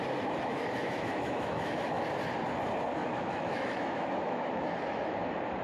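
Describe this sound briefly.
Subway train pulling out of the platform on the Fukuoka City Subway Airport Line: the traction motors' inverter whine rises steadily in pitch as it accelerates, over the running noise of wheels on rail.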